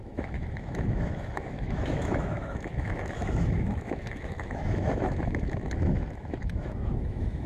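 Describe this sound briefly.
Bicycle rolling over a rough lane: steady tyre rumble and wind buffeting on the microphone.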